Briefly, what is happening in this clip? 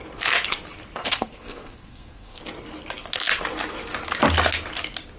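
Close-miked chewing of fries with Dutch beef stew: wet mouth clicks and smacks at an irregular pace, a few of them loud and sharp.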